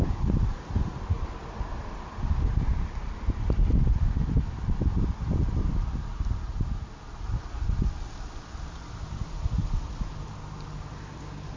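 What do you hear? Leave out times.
Wind gusting against the microphone in irregular low rumbles.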